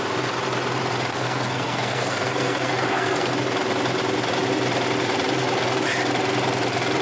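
Vehicle engine idling with a steady low hum that fades out near the end.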